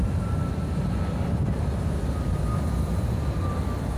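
Steady low rumble of city vehicle noise, with a faint whine slowly falling in pitch.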